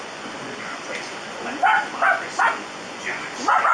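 Dog giving three short whimpering yips about half a second apart, near the middle.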